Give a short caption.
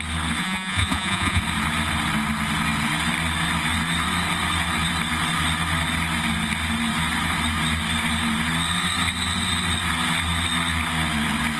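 Quadcopter's electric motors and propellers buzzing steadily, close to the on-board camera, as the craft hovers; the pitch wavers slightly now and then.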